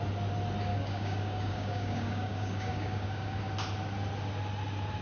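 Interior of a Hanoi Metro Line 2A train slowing into a station platform: a steady low hum and rumble with a thin steady whine above it. There is a single sharp click about four seconds in.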